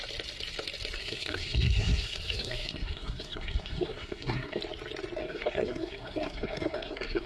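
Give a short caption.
A stream of water pouring and splashing into a steel pot of wheat grains, filling the pot until the grains are covered.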